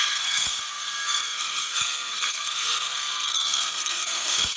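Kobalt 24V brushless circular saw cutting through a wooden board, a loud, steady whine of the blade under load that stops abruptly near the end.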